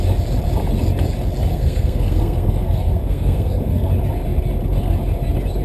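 Charter fishing boat's engine running steadily at trolling speed: a low, even rumble.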